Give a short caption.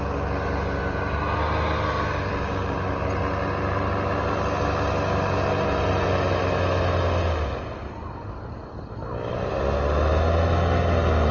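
Paramotor engine running during a landing approach.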